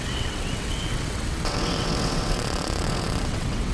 Niedertiefenbach, Beselich - squeaking tree, forest ambience
Beselich Niedertiefenbach, forest edge, wind and squeaking trees, evening ambience
(Sony PCM D50, DPA4060)